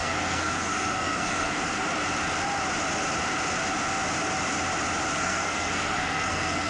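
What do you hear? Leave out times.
Soviet-built 81-71 metro train running between stations, heard from inside the car.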